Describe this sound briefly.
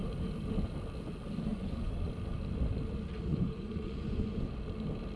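Ride noise from a bicycle in motion: a steady low rumble of tyres and wind on the microphone.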